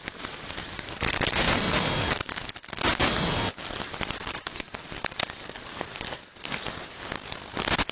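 Rustling, crackling handling noise with scattered clicks, from clothing and hands working close in a car's engine bay. It is loudest for a couple of seconds starting about a second in.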